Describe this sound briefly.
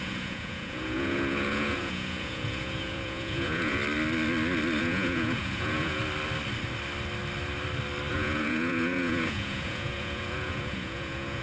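Honda CRF150R's four-stroke single-cylinder engine revving up and dropping back again and again as the dirt bike accelerates and shifts through the gears, heard close up from a camera mounted on the bike.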